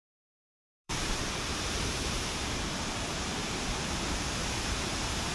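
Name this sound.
waterfall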